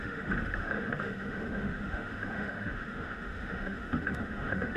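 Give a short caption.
Water rushing and splashing along the hull of a Mini 6.50 racing sailboat sailing heeled at speed, with wind buffeting the microphone.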